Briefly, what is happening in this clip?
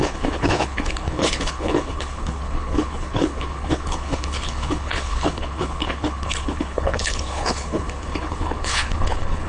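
Close-miked eating of a cream cake with cookie crumbs: soft, wet bites and chewing with many small clicks and the odd crunch, over a steady low hum.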